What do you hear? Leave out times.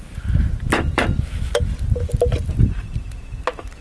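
Repeated sharp, irregular knocks and dull thuds of garlic and roasted whole spices being broken up by hand for a masala paste.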